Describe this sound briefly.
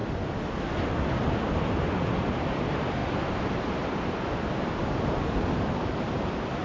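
Ocean surf breaking and washing up a sandy beach.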